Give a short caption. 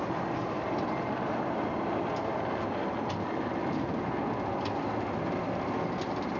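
Railway turntable turning under a static locomotive.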